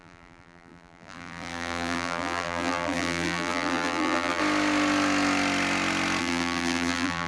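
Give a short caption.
Honda Rubicon 520 ATV's single-cylinder engine pulling the machine on Camso X4S tracks through deep snow.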